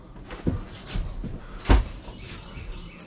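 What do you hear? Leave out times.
Hands rubbing and pressing backsplash panels flat against a wall, a steady scuffing broken by occasional knocks and thumps.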